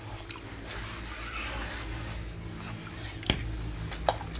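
Light clicks and knocks of a scoop net and plastic tubs being handled, with a sharp click about three and a half seconds in and another near the end, over a steady low hum.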